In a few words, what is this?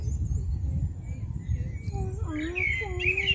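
songbird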